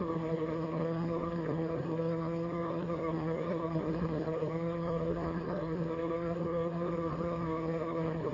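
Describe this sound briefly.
Drone's electric motors and propellers running with a steady, even hum while it hovers.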